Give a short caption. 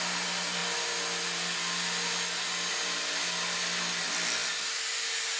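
Handheld electric sheet-metal shear running with a steady motor whine as it cuts sheet steel.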